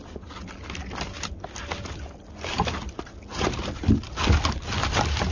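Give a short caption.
Sticks and logs knocking and clattering as a gloved hand rummages through a woodpile, pulling pieces loose. The sound comes in irregular bursts of knocks and rattles.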